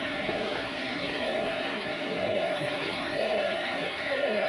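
Diesel locomotive approaching with a steady running noise, over which a single-pitched beep sounds evenly about once a second.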